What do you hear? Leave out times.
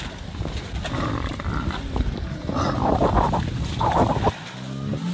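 Lions and African buffalo calling during a lion attack on a buffalo herd: deep bellows and growls.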